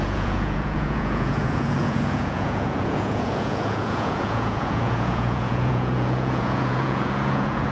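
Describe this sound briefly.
Road traffic passing steadily.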